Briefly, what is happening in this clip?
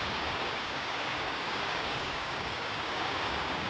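Small waves breaking and washing onto a sandy beach, a steady rush of surf.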